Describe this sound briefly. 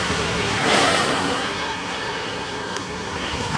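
Road traffic.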